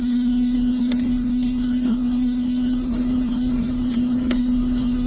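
Jet ski engine running at a steady, unchanging pitch over a constant rushing noise.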